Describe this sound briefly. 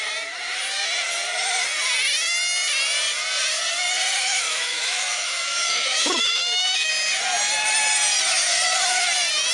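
Several 1/10-scale nitro RC touring cars' small two-stroke glow engines revving high, many overlapping and rising and falling in pitch as the cars accelerate down the straights and brake into corners.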